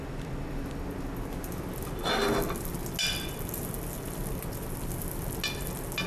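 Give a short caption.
Bacon sizzling in a sauté pan over medium heat as it crisps in its rendered fat, with a utensil stirring it and clinking against the pan a few times.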